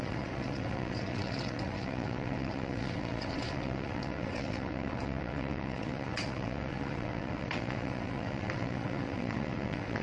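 Steady hum of background machinery, with a few sharp light clicks as small parts are handled about five and a half and seven and a half seconds in.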